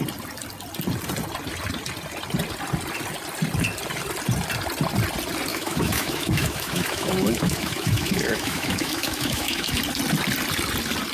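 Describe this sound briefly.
Water sloshing and bubbling irregularly around a submerged boat lift frame as an inflatable lift air bag is pumped up underwater and rises to the surface.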